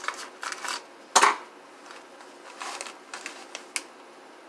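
Scissors cutting open a plastic bag, with short crinkles and snips of the plastic and one louder rustle about one and a half seconds in.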